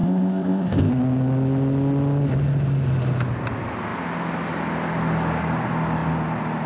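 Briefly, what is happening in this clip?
Nissan R32 GT-R's twin-turbo straight-six pulling through the gears of its dog-engagement gearbox.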